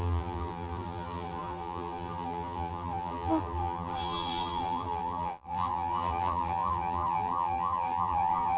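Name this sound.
siren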